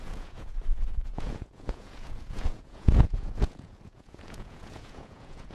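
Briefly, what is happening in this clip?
ASMR triggers played right on the microphone: fast, dense tapping and scratching.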